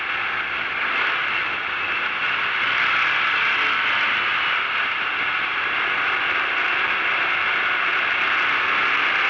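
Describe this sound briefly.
Racing VW Fusca (Beetle) air-cooled flat-four engine running hard, heard from inside the stripped cabin.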